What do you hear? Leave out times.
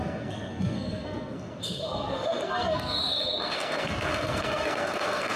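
Basketball game in a school gym: a ball dribbling and bouncing on the hardwood under spectators' chatter.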